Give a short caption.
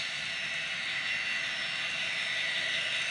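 Sound decoder in an Intermountain N scale Burlington Northern SD40-2 model locomotive playing diesel engine sound through its small speaker.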